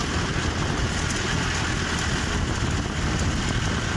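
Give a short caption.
Mahindra 595 DI Turbo tractor's turbocharged diesel engine running steadily under load while pulling a harrow, heard from the driver's seat beside the upright exhaust stack.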